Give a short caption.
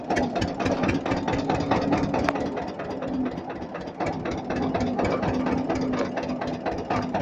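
Vehicle engine running steadily with a fast, even chugging beat while the vehicle moves slowly, swelling a little in loudness a few times.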